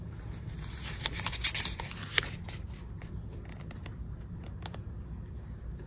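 Pages of a paper journal being turned and handled: soft paper rustling, with a flurry of crinkles about one to two seconds in, then scattered light ticks.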